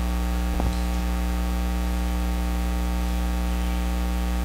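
Steady electrical mains hum with a light static hiss, with one faint click a little under a second in.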